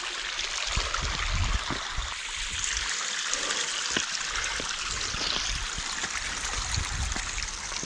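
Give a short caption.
Water trickling and running over a wet rock slab, a steady hiss, with scattered sharp clicks and low thumps of footsteps on the rock.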